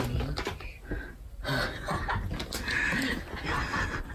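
A person's soft breathy gasps and breaths close to the microphone, with a few faint clicks.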